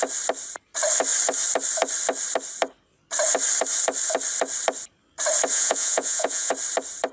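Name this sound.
knife chopping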